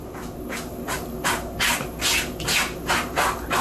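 A cat making noise: a run of short, faint rustling strokes, two or three a second, that start about a second in.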